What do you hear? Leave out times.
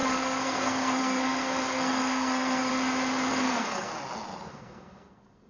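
Electric countertop blender running as it blends a pink fruit drink.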